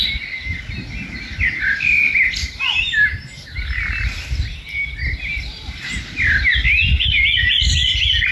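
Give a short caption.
Several small songbirds chirping and singing in a dawn chorus.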